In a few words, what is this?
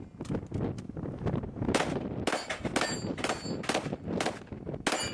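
pistol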